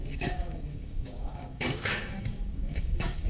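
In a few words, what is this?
clinks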